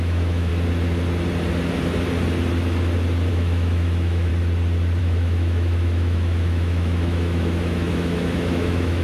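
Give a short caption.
DHC-6 Twin Otter's Pratt & Whitney Canada PT6A turboprop engines and propellers in cruise, heard inside the cabin as a loud, steady low drone.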